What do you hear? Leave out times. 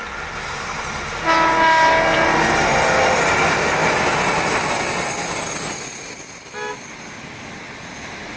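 A diesel-hauled freight train with a long rake of hopper wagons passes.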